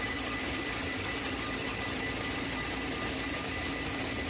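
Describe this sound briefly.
A Stadler FLIRT electric train passing over the level crossing.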